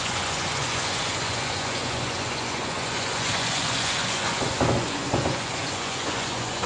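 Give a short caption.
Salmon fillets sizzling in olive oil in a frying pan, a steady hiss.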